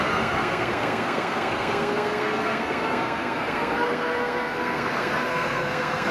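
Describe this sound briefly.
Siemens Vectron electric locomotive (ZSSK class 383) running with a steady rumble and hiss.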